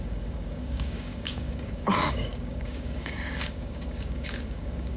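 Galah (rose-breasted cockatoo) nibbling and tugging at hair with its beak: a few soft, scattered clicks and snips, with one louder snap about two seconds in.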